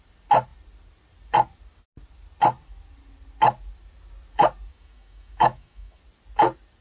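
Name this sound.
clock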